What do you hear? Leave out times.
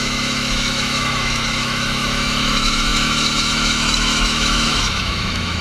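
Can-Am Outlander 450 ATV's single-cylinder engine running under throttle while it is ridden.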